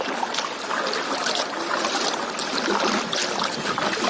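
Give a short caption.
Stand-up paddleboard being paddled across calm sea water.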